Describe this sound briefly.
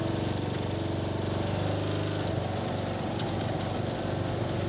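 Riding lawn mower's small engine running steadily.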